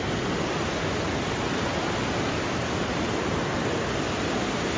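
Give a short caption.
Steady rush of fast river water tumbling over rocks in rapids.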